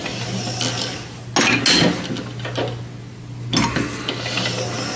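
Metal clanks from a four-jaw lathe chuck as its jaws are adjusted by hand to centre a block of steel. There are two sharp clanks close together about one and a half seconds in, and a lighter one near four seconds.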